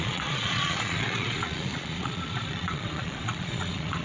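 Horse-drawn cart on an asphalt street: the horse's hooves clop at a steady walking pace over a continuous rumble of motorcycle traffic and the cart's rolling.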